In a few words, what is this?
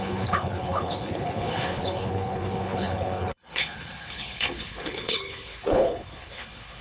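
rooster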